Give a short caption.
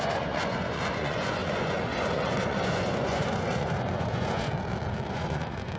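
Eurofighter Typhoon fighter jet flying past, its jet engines loud and steady with a rasping crackle.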